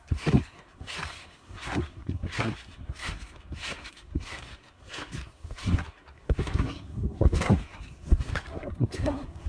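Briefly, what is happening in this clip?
A trampoline under a person bouncing on it.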